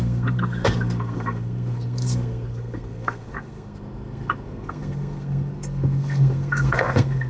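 Jeep's engine running at a low, steady drone while the vehicle crawls over trail, with scattered knocks and rattles as it goes over bumps. The drone rises slightly about five seconds in.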